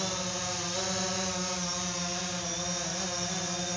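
DJI Phantom 4 Pro quadcopter hovering, its propellers giving a steady buzzing whine made of several held tones.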